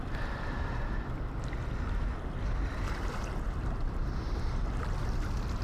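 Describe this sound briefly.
Steady rush of fast-flowing river water, with wind rumbling on the microphone.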